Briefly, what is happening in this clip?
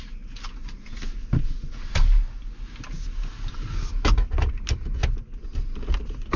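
Cordless drill with a step bit boring through the plastic overhead console: several clicks and knocks of handling.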